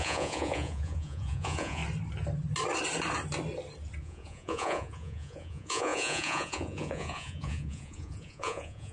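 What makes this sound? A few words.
spoon and pot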